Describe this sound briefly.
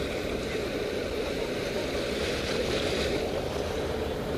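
A motorboat's engine running steadily out on the water, mixed with wind and water noise.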